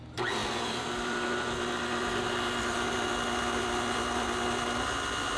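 KitchenAid stand mixer switched on about half a second in: the motor spins up quickly and then runs steadily, its beater turning through flour and water at the start of kneading bread dough.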